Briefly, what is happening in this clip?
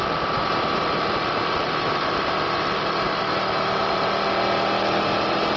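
Motorcycle engine running at highway speed under heavy wind rush.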